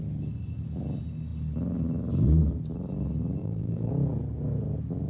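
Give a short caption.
Rally car engine revving hard through its gears, pitch climbing and dropping again and again.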